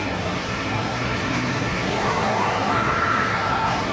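Emergency vehicle siren over street noise: a short rising-and-falling sweep about halfway in, then held high tones near the end.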